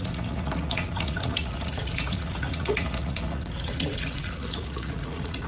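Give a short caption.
Kitchen tap running onto cherries in a small stainless-steel mesh basket, splashing into the sink with many small splashes.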